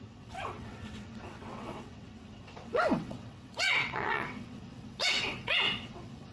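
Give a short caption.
Small white fluffy puppy barking in short, high yaps, about six in all, each dropping quickly in pitch.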